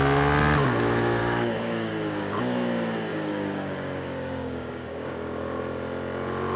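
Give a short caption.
Yamaha MT-07 (FZ-07) 689 cc parallel-twin engine under hard riding. The revs climb and fall over and over, with slow drops as it slows on the engine before picking up again. The pitch cuts down sharply several times as the throttle is shut or a gear is changed.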